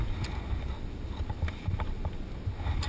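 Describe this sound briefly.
Low wind rumble on the microphone of a body-worn camera during a rappel down a rock slab, with scattered faint clicks and scuffs of shoes and rappel gear against the rock.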